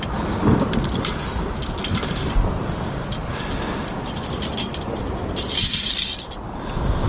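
Metal clinking and rattling of a four-prong cliff gaff being handled on its rope against rock, with a dense run of rattles near the end, over a steady wash of sea and wind.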